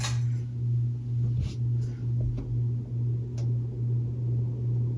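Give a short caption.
Monte Carlo Premier ceiling fan running.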